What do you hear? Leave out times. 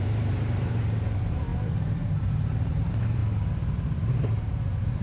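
ATV engine running steadily as the quad rides along a muddy trail.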